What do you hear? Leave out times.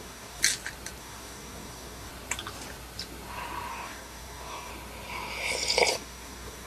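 A person eating: soft chewing and crunching with scattered light clicks and taps, coming in short separate bursts.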